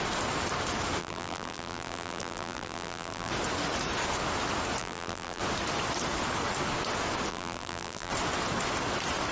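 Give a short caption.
Steady rain: a continuous hiss with scattered sharp taps of individual drops.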